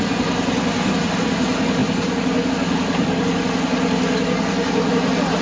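A passenger ferry's engine running with a steady, even drone.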